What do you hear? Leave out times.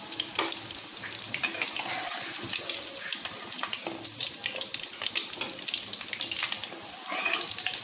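Mutton koftas deep-frying in hot oil, a steady crackling sizzle. Now and then a perforated metal skimmer clinks and scrapes against the pan as the koftas are lifted out.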